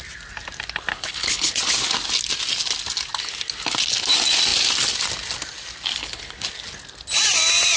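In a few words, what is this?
cordless drill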